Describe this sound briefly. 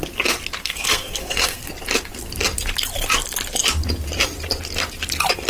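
Close-miked eating of sauced Korean fried chicken drumsticks: crunchy bites into the coated skin and steady wet chewing.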